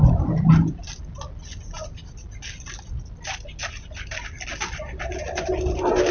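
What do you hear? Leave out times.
A knife cutting the spiky green rind off a jackfruit, giving many short crunching, scraping clicks.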